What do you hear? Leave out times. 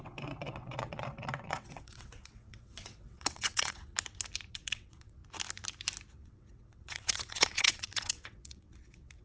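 Plastic candy wrapper being crinkled and twisted open in many short rustles.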